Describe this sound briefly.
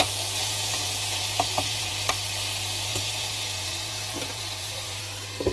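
Diced chicken breast sizzling in hot olive oil in a non-stick wok. The sizzle jumps up as the lid comes off and grows louder, while a slotted spatula stirs the pieces with scattered scrapes and taps against the pan.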